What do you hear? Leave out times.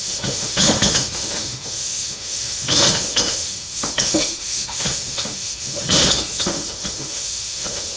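Paper towel wiping oil around the inside of a new round-bottom wok, a series of irregular rubbing strokes against the metal.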